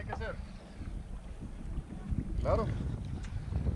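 Wind buffeting the microphone on an open boat at sea, a steady low rumble, with water sounds alongside the hull. Two short vocal exclamations break through, one just after the start and one near three seconds in.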